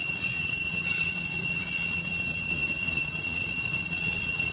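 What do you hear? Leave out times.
Insects droning steadily: an unbroken, even, high-pitched whine made of a few held tones.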